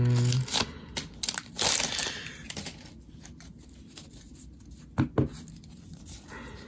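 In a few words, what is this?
foil wrapper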